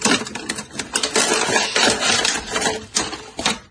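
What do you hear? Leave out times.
Cardboard toy box and clear plastic packaging being opened and handled.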